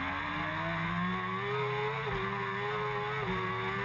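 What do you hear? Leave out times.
Suzuki GSX-R 1000's inline-four engine at high revs, heard from onboard the motorcycle on a fast lap. The pitch rises and falls in long sweeps with the throttle.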